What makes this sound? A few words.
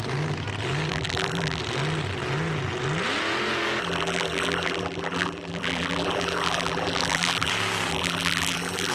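truck engine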